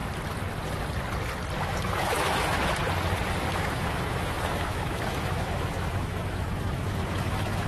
龍門漁港, Huxi Township - At the beach
At the beach, Sound of the waves
Zoom H2n MS +XY